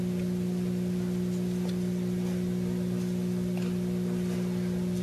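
Steady electrical mains hum with a few faint light clicks as a small ball bearing is worked by hand into the bored pocket of an aluminium part.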